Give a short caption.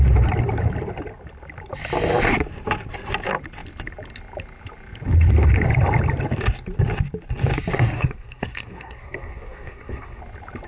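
Underwater.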